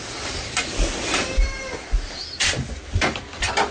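Rustling and handling noise from a phone held on a bunk bed among bedding, with low thumps and several sharp clicks or knocks, the loudest in the second half. A faint, brief gliding pitched sound comes about one and a half seconds in.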